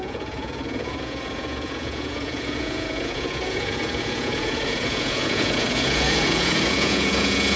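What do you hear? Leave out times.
Hangkai 48V 1200 W electric outboard motor, overvolted on a 72 V battery, spinning its propeller up to full throttle out of the water.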